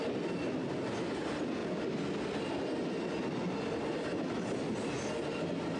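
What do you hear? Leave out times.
Freight train of auto-rack cars rolling past: a steady rumble of steel wheels on rail, with light clicks as the wheels cross rail joints.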